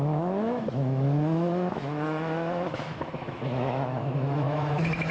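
Subaru Impreza WRC rally car's turbocharged flat-four engine accelerating hard: the revs climb and fall back at each upshift, three times, then hold fairly steady.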